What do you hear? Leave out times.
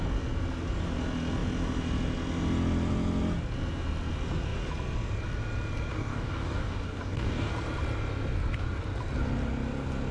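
Off-road motorcycle engine running hard, its note shifting up and down in steps as the throttle changes.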